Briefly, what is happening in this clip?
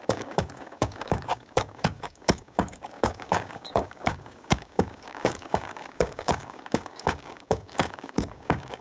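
A horse walking on dirt.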